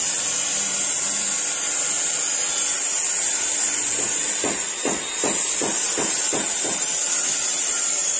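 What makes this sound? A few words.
power tool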